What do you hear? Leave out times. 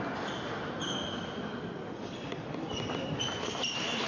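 Celluloid-type table tennis balls clicking off rubber bats and bouncing on the tables in rallies, many irregular sharp pings overlapping from several tables in a large, echoing hall.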